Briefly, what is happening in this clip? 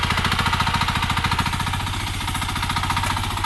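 Kipor single-cylinder diesel walking tractor running under load while ploughing, with a fast steady rapping.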